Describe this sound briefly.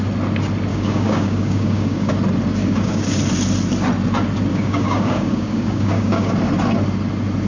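Hidromek backhoe loader's diesel engine running steadily under hydraulic load as the backhoe arm works, with scattered knocks and scrapes from the bucket in the dirt and gravel.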